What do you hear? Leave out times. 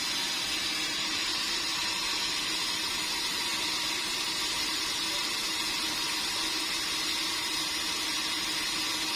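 Band sawmill running steadily, a constant machine drone with a few held tones.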